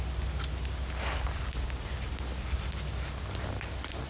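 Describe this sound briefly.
Wood campfire crackling with scattered, irregular sharp pops, along with light handling noise as a frying pan is moved over the fire.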